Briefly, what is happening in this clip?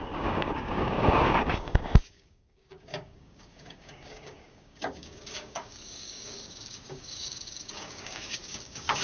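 Eastern diamondback rattlesnake rattling its tail.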